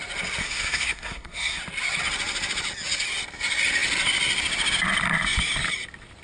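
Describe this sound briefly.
Electric drive motor and gears of an RC scale crawler truck whining and rising and falling as it drives through shallow creek water, with splashing and tyres scraping on a log.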